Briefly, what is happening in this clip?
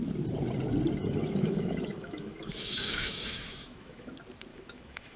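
Scuba diver breathing through a regulator underwater. A click comes first.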